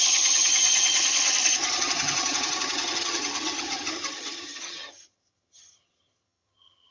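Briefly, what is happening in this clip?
Workshop power tools.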